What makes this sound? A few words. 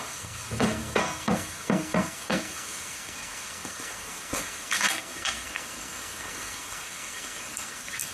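metal parts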